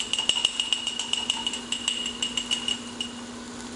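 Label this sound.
utensil in jar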